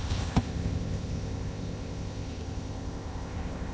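Car engine idling, heard from inside the cabin as a steady low hum, with a brief rustle and a faint click about half a second in.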